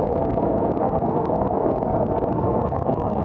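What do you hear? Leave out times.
Steady road and engine noise of a car being driven, with a hum that drifts slowly up and down in pitch.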